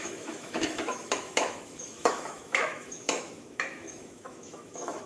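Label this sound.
spatula and wok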